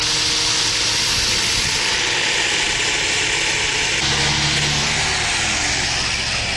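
Electric angle grinder with a green disc grinding down metal spacers clamped in a bench vise: a loud, steady whine with grinding hiss, its pitch dipping and recovering as the disc bites.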